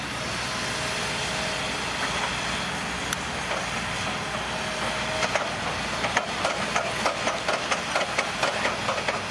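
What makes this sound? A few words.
excavator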